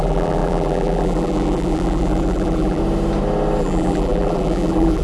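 Kubota U35-4 mini excavator's diesel engine running steadily under hydraulic load as the boom and bucket work, heard from the operator's seat.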